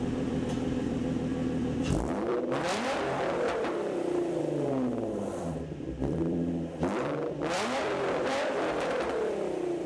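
Infiniti G35's 3.5-litre V6 heard through a Motordyne Shockwave aftermarket dual exhaust: idling, then revved twice. Each time the pitch shoots up and winds back slowly to idle.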